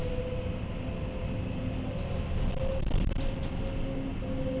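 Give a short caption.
Iveco EuroRider bus with a Tector diesel and ZF Ecomat automatic gearbox driving along, heard from inside: a low rumble under a drivetrain whine that slowly rises and falls.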